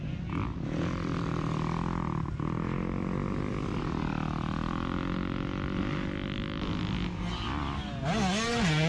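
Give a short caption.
Dirt bike engines revving on a motocross track, the pitch rising and falling again and again with throttle and gear changes.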